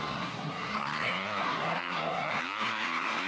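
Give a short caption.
Several motocross dirt bike engines revving up and down at once, their pitches rising and falling over one another.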